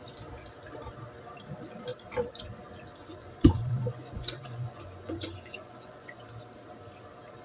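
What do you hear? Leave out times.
A thin stream of tap water runs onto raw meat in a stainless steel colander over a steel sink, with a steady hiss. Scattered wet splashes, drips and small knocks come as the meat and colander are handled.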